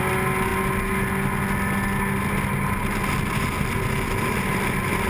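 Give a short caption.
Open-cockpit vintage sports racing car's engine running hard at speed, heard from the cockpit under heavy wind noise.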